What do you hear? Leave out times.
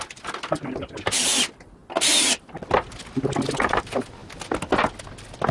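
A cordless drill driving screws into pine stair stringers in four short bursts, with knocks and scrapes of wooden boards being fitted between them.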